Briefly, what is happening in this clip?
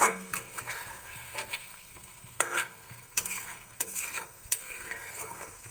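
Spatula stirring fried pointed gourds in mustard paste in a metal kadai: irregular scrapes and knocks against the pan over a soft, steady sizzle of hot oil.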